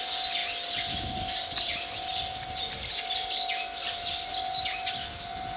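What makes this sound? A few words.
birds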